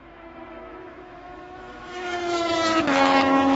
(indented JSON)
{
  "title": "Towcester, UK - british motorcycle grand prix 2022 ... moto two ...",
  "date": "2022-08-05 10:55:00",
  "description": "british motorcycle grand prix 2022 ... moto two free practice one ... zoom h4n pro integral mics ... on mini tripod ...",
  "latitude": "52.07",
  "longitude": "-1.01",
  "altitude": "157",
  "timezone": "Europe/London"
}